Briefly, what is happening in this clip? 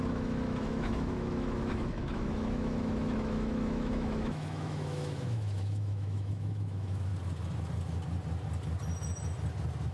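Off-road race pre-runner truck driving fast on a desert dirt track, its engine running hard under wind and road noise.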